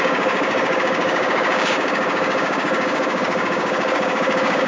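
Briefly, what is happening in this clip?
Small Honda Pro-kart engines idling steadily, a continuous even buzz.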